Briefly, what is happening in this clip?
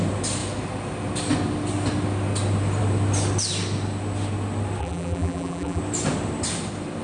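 Automated paint roller finishing line running: a steady machine hum and drone.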